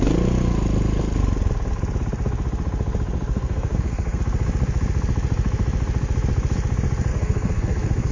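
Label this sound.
motorcycle engine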